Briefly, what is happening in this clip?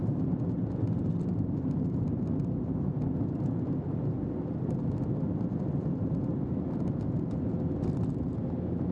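Steady engine drone and road noise of a car, heard from inside the cabin while driving.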